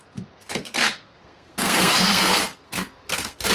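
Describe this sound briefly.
Clear packing tape being pulled off a handheld tape dispenser and pressed onto a cardboard box.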